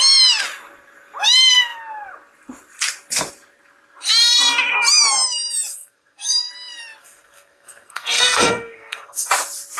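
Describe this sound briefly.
Kittens meowing repeatedly while waiting to be fed.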